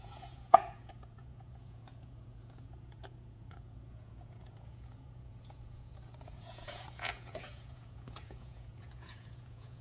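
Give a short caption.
Handling sounds of a hardcover picture book.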